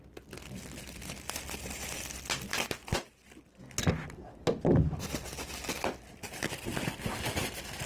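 Packaging crinkling and tearing as it is handled and opened by hand, with scattered sharp clicks and a louder crackle just past four and a half seconds in.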